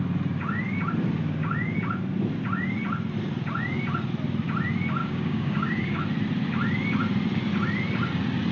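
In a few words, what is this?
car alarm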